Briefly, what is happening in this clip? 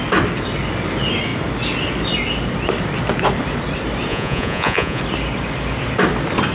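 Sparse, short clicks and taps of an Allen wrench working a clamp bolt on a truck bed-cover rail as it is tightened.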